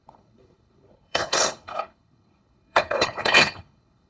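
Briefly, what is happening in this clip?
Clattering and clinking of household objects being handled.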